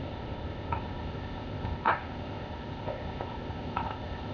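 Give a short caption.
Kitchen knife cutting raw potato into cubes on a wooden cutting board.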